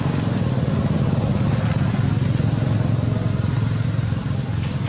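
A motor vehicle engine running steadily, a low rumble.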